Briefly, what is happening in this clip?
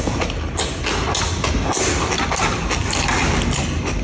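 Someone eating, with irregular sharp clicks and crunches of biting and chewing.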